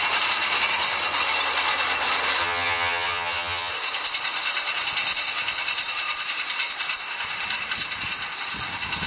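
Fiat 120C crawler at work pulling disc harrows: a steady, dense metallic clanking and rattling from its steel tracks and the discs over the engine, with a deeper rumble coming in near the end.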